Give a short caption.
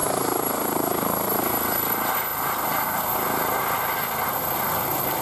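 Eurocopter EC135 rescue helicopter running on the pad, its turbines and rotor giving a steady loud noise.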